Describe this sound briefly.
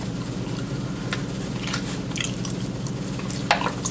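Fork scraping and tapping in an aluminium foil pan of food, with scattered short clicks, over a steady low hum.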